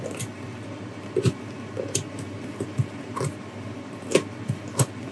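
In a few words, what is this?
plastic handling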